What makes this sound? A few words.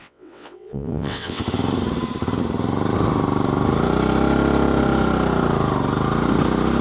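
motorcycle engine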